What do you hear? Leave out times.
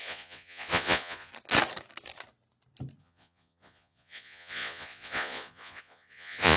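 Foil trading-card pack wrappers being torn open and crinkled by hand, one pack after another, in about six separate crackly bursts with short pauses between them.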